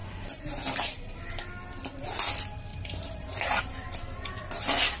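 Hand mixing small fish into wet mustard paste in a metal bowl: a few light clinks and knocks against the bowl, the loudest about two and a half seconds in, as the hand and its bangles strike the rim.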